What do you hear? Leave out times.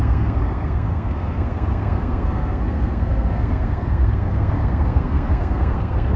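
City street noise: steady traffic hum from passing cars, with a low rumble of wind on the microphone.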